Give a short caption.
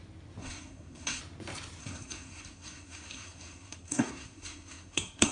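A hand tossing dressed lettuce leaves in a glass bowl.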